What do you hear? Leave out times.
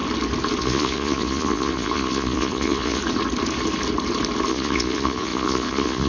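A covered pan of chicken and pork adobo in coconut milk simmering: a steady bubbling with fine crackles under the glass lid, over a faint steady tone.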